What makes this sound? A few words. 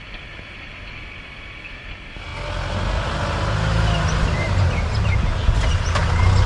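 machine engine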